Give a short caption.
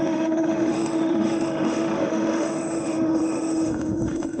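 Electric drill boring a 1-inch hole through thick mild steel plate: a steady motor hum under the grinding noise of the bit cutting.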